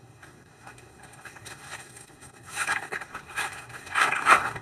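Foil trading-card pack wrapper being crinkled and torn open by hand, in crackling bursts that build up, the loudest near the end.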